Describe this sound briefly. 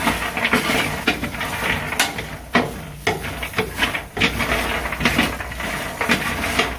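Wooden spatula stirring peanuts across a baking tray: the nuts rattle and clatter against the tray, with irregular clicks and scrapes.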